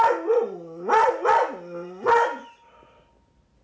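A dog barking: about four short calls in quick succession, each bending down and back up in pitch.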